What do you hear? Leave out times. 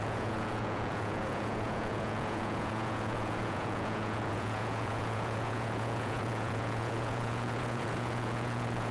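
Onboard sound of an E-flite Eratix RC plane's electric motor and spinning propeller in flight, heard from a camera mounted on the plane, with loud wind rush over the microphone.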